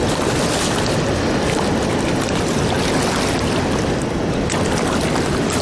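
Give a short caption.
Steady rush of river water flowing below a dam, with scattered light clicks over it.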